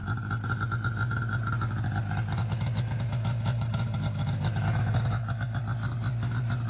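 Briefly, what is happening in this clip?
2002 Arctic Cat ZR500 snowmobile's two-stroke engine running steadily just after a cold start, through an aftermarket exhaust can.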